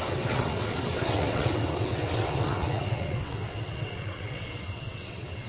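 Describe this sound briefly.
Jet trainers on their take-off rolls, one after another.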